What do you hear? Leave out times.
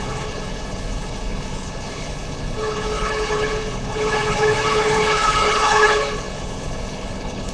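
Vehicle horns tooting several times over a low steady rumble.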